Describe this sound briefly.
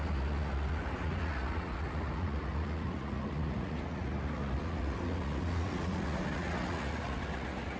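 Road traffic on the street outside: a steady low rumble of passing vehicles that swells and fades.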